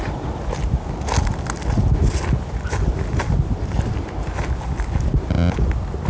Soundscapes > Nature
Mildura - Walking crunchy
Soundscape recording from outback Australia - Mildura. Plane in distance. wind, very quiet recording.
Soundscape, Wind, Mildura